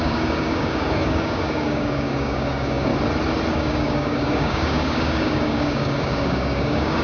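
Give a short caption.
The diesel engine of an ACE AX 124 backhoe loader runs steadily while the backhoe arm is worked. The engine note wavers slightly up and down with the load.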